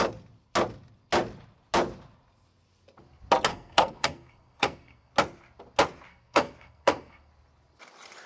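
Hammer driving nails into a 2x6 wooden rafter: sharp, ringing blows about two a second, a pause of about a second and a half, then a second run of blows that stops about six and a half seconds in. A faint steady hiss follows near the end.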